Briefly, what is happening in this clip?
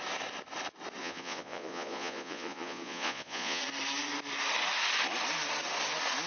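Several motoball motorcycles revving up and down at once, their engine notes rising and falling over one another.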